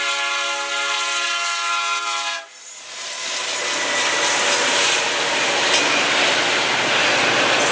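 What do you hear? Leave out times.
Air horn of a Norfolk Southern freight train's lead diesel locomotive, an SD70M-2, sounding the close of the grade-crossing signal: a long blast, a short one.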